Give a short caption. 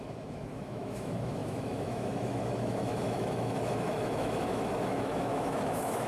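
TTC T-1 subway train coming in over the bridge and running past close alongside, steel wheels on the rails.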